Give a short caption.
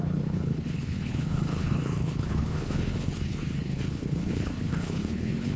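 Small motorcycle engines running on a rough dirt trail, their pitch rising and falling over and over as the riders open and close the throttle.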